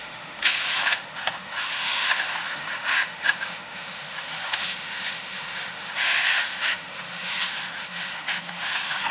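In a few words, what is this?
rustling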